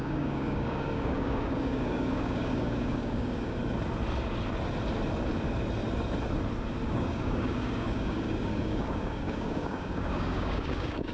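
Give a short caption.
Dirt bike engine running while riding.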